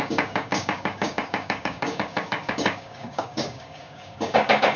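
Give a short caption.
Small metal hand tool working a leather shoe upper.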